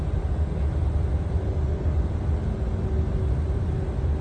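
Steady cockpit noise of a Gulfstream G550 in flight on approach: an even low rumble of airflow and engines, with a faint steady hum.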